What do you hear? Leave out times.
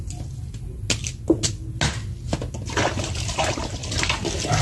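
A handful of sharp knife clicks on a fresh bamboo shoot as it is cut and peeled.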